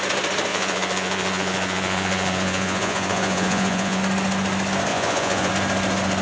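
Kubota DC70 rice combine harvester at work, its diesel engine and threshing machinery running steadily with a constant hum under a dense mechanical rattle.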